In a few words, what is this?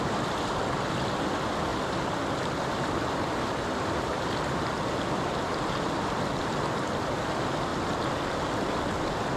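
river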